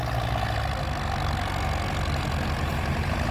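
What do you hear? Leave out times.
Tractor diesel engine running hard under heavy load, pulling a trolley overloaded with sugarcane.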